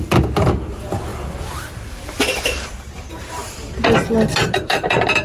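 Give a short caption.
Hard clinks and knocks of stacked plates and trays being handled.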